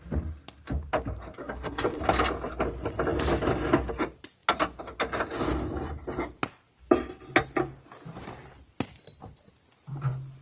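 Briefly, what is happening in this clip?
Rusty parts of an old sheet-metal and cast-iron parlour wood stove being worked loose and handled: irregular scraping, rubbing and knocking of rusted metal.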